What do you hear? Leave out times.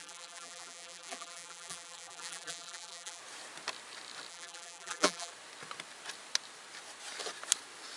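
A cabin air filter being pushed by hand into its plastic housing behind the glove box: faint scrapes and scattered small clicks of the filter against the plastic.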